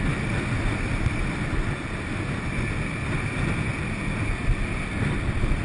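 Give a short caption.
Wind rush on a helmet-mounted GoPro with the 2011 Honda VFR800 VTEC's V4 engine running underneath, as the motorcycle rides through town traffic. The recording quality is poor.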